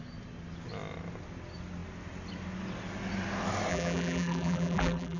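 Isuzu Panther's 2.5-litre direct-injection diesel idling steadily, with one sharp thump about five seconds in as a car door is shut.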